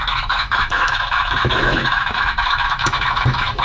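A plastic LEGO model being handled and shifted on a tabletop: a soft, steady scraping with a few light clicks of bricks.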